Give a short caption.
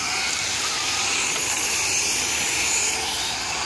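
Several electric RC short-course trucks (Traxxas Slash 4x4) racing, their motors whining in pitches that rise and fall as they accelerate and pass, over a steady hiss.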